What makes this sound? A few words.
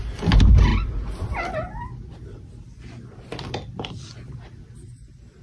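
cat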